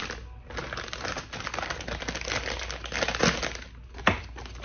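Clear plastic zip-top bag crinkling as it is opened and handled, with two sharp clicks near the end.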